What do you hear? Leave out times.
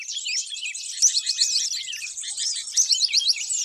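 Cinereous tit (gelatik batu) calls played as a bird-trapping lure: dense, rapid, overlapping chirps and chattering, high-pitched.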